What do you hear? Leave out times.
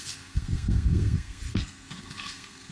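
Handling noise from a small padded, zippered fabric tool case.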